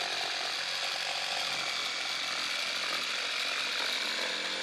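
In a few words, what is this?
jigsaw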